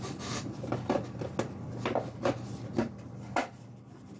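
Hands handling a small aluminium SSD enclosure and its metal release pin: a run of light, sharp clicks and knocks, about seven in three seconds, then quieter near the end.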